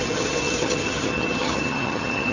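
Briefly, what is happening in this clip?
Automatic bag-grabbing and labeling machine running: a steady high-pitched whine over a lower hum.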